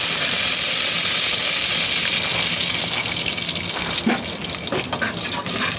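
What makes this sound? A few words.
frying oil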